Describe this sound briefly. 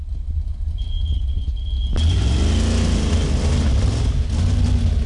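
Off-road pickup truck's engine running hard as it crawls up a rough wooded trail, the revs rising and falling under load.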